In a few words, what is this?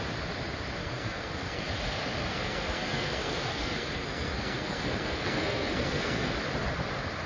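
ocean waves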